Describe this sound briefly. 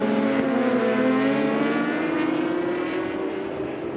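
Several racing motorcycle engines running at high revs, their overlapping tones gliding up and down as the bikes pass.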